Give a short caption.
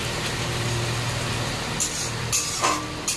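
Hot oil sizzling steadily in an aluminium kadai on a gas burner.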